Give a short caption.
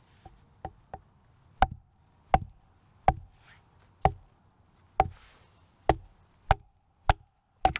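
Hatchet chopping into a dead log.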